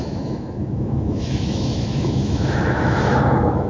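A person's slow breath in, faint and lasting about two seconds, beginning about one and a half seconds in.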